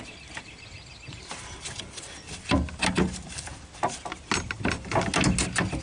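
Irregular sharp plastic clicks and knocks, starting about two and a half seconds in, as a gloved hand grips and shifts the plastic-cased NiMH cell modules of a hybrid's high-voltage battery pack.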